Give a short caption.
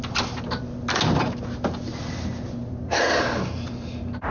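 Footsteps and light knocks in a small room.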